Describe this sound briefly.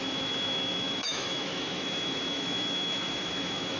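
Hammer striking metal during gearbox disassembly. A few single blows come first.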